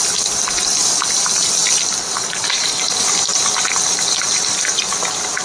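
Chicken frying in hot oil in a karahi, sizzling steadily with scattered pops and crackles.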